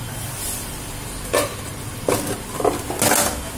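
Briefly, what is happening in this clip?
A handful of hard knocks and clatters as a plastic mixer-grinder jar is handled and set down on a stone counter beside a bowl.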